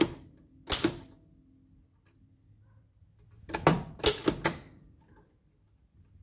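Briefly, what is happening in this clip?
Oliver No. 5 typewriter being typed on, fitted with a No. 9 carriage: quick runs of sharp keystroke clacks from its down-striking typebars, in bursts of several strokes broken by short pauses.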